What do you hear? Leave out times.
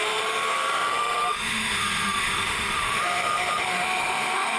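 Go-kart engine heard from on board under hard acceleration.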